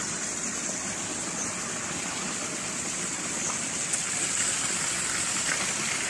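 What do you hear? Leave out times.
Shallow river running over stones: a steady rush of flowing water.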